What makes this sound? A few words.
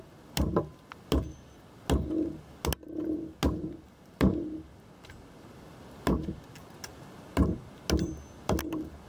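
knife chopping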